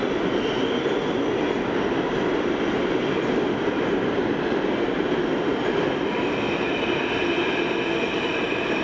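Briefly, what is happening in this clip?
R160A subway train pulling into an underground station.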